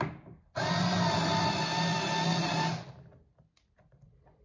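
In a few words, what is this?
drill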